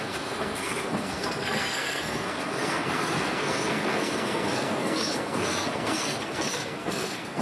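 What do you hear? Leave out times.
Freight train cars (tank cars, open hoppers and coil steel cars) rolling past close by: steady clatter of steel wheels over the rail joints, with a thin high wheel squeal at times in the first part.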